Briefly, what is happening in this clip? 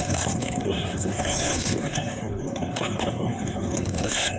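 Dry coconut husk fibres being ripped and pulled apart by hand from a sprouted coconut.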